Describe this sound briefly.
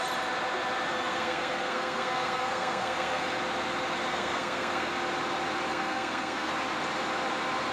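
Forage harvester chopping standing maize, its cutterhead and crop blower running with a steady, loud mechanical whine made of several held tones.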